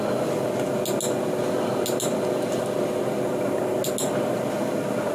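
Computer mouse button clicking about four times at irregular intervals, each click a quick press-and-release double tick, over a faint steady hum.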